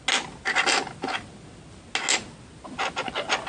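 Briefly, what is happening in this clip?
Light clicks and clinks of small metal bezel pendants and a wooden craft stick being handled against the tabletop and a plastic resin cup.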